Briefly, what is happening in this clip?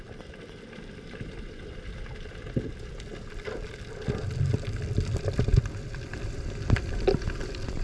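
Underwater sound picked up by a submerged camera.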